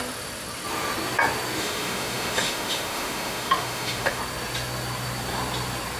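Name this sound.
tableware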